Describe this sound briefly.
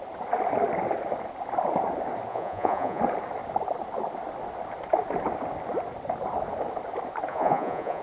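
Kayak paddling on the sea.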